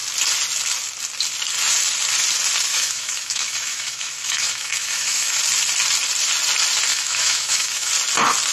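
Raw banana slices frying in oil in a nonstick pan, sizzling steadily while a steel spoon stirs them, with small scattered clicks. One sharp knock near the end.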